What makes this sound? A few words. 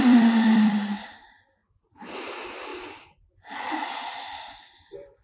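breathing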